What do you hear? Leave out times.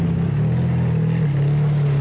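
Ferrari V8 engines running at low speed.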